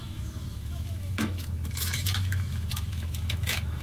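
Glass tiles clicking and clinking as they are handled and set down on a countertop: a few sharp clicks, one about one and a half seconds in, a cluster around two seconds, another near the end, over a steady low hum.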